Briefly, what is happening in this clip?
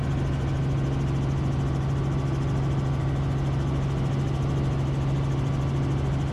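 Robinson R44 helicopter's engine and rotors running with a steady low drone that does not change.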